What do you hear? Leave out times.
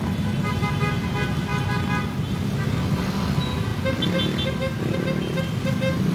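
Motorcade of cars and other vehicles running in traffic with a steady engine and road rumble, and car horns tooting again and again, several at once in places.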